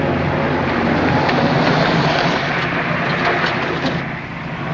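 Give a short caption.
City street traffic noise as a large car pulls up at the kerb.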